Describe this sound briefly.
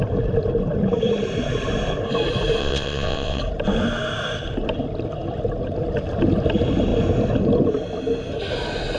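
A scuba diver breathing through a regulator underwater: a hiss on each inhale.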